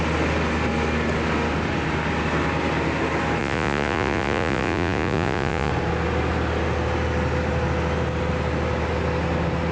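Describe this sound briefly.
Diesel engine of a New Holland Kobelco E215 crawler excavator running steadily.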